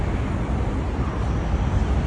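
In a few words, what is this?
traffic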